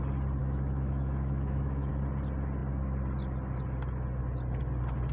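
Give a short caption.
Car engine heard from inside the cabin while driving.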